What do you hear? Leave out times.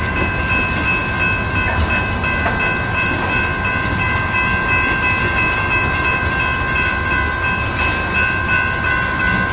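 Freight cars (tank cars and covered hoppers) rolling past on steel wheels: a continuous low rumble with scattered wheel clicks over the rail joints. A steady high-pitched ringing of several pitches runs underneath the whole time.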